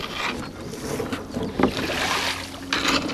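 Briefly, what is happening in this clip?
Pedal kayak working through shallow river water: a steady low hum from the pedal drive, under water rushing and splashing along the hull in uneven bursts.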